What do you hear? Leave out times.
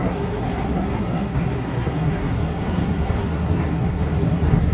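A vehicle engine running.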